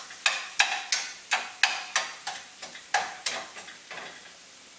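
A utensil stirring and breaking up ground beef in a stainless steel pan: about a dozen quick scraping strokes, roughly three a second, which stop about four seconds in. Under them the browning beef sizzles steadily.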